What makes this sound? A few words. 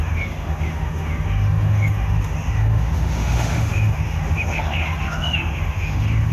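geese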